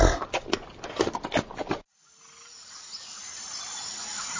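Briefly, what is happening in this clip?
A giant panda crunching bamboo.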